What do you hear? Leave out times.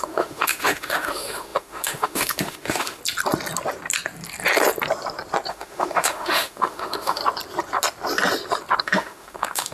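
Close-miked mouth sounds of eating rice and curry by hand: steady wet chewing broken by many sharp, irregular crunchy bites.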